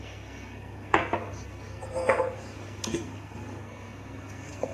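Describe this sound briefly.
Glassware and jars being handled and set down on a marble kitchen counter: a few knocks and clinks.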